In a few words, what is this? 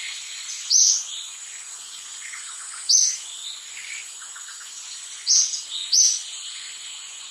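bird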